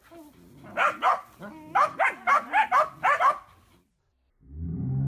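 Blue Lacy puppies barking, a run of about nine sharp barks in quick succession. Then, near the end, a low steady drone lasts about a second and a half.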